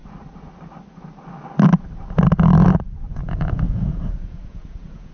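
Boots crunching and scuffing through snow, with rustling against a body-worn camera. Two loud crunches come about one and a half seconds in, softer scuffs follow, and a quick run of faint clicks comes near the end, over a low wind rumble on the microphone at the start.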